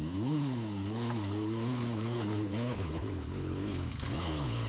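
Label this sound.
UTV engine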